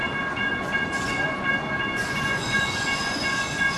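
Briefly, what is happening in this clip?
Sacramento RT light rail train on the move.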